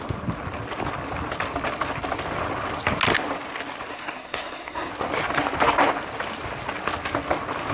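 Mountain bike descending a dirt trail: tyres running over dirt and stones with the chain and frame rattling, and sharp knocks over bumps, the loudest about three seconds in and about six seconds in.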